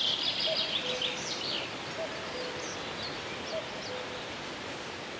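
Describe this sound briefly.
Forest birdsong. A low two-note hooting call.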